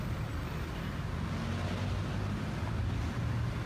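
Steady city street traffic noise: a low rumble of cars on the surrounding roads.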